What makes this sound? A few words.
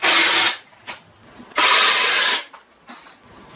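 impact driver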